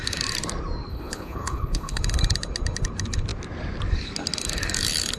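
Spinning reel being cranked, giving rapid runs of clicks, as a hooked trout is reeled in. A low steady rumble lies underneath.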